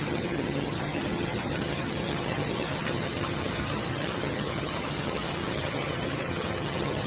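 Steady rushing of river water, an even hiss with no breaks.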